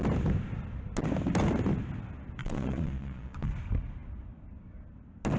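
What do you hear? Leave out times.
Aerial firework shells bursting in a show: about seven loud bangs over the stretch, each trailing off in a long rumbling echo.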